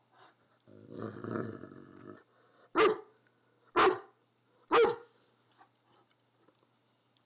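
A Newfoundland dog gives a low growling grumble, then three loud, sharp barks about a second apart, demanding attention and petting.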